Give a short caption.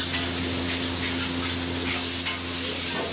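Egg fried rice sizzling in a hot wok while a metal ladle scrapes and knocks against the wok, stirring and tossing the rice. A steady low hum runs underneath.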